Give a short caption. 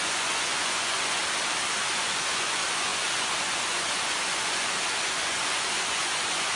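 Steady rain falling on leaves, an even hiss with no single drops or thunder standing out.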